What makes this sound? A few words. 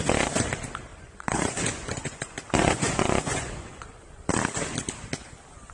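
fireworks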